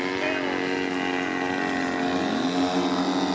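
Precision Aerobatics Addiction radio-controlled aerobatic model plane's motor and propeller running steadily, with its pitch stepping up slightly a little over halfway through.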